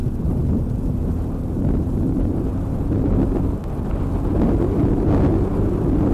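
Yamaha XT 350's single-cylinder four-stroke engine running as the motorcycle rides along the road, mixed with wind buffeting the camera microphone into a loud, steady low rumble.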